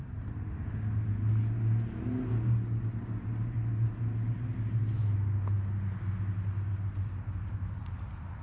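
Low rumble of a passing motor vehicle, growing louder in the middle and fading toward the end.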